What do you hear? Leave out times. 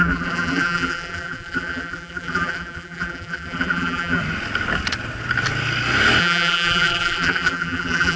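ATV engine running under changing throttle while riding, its pitch rising and falling.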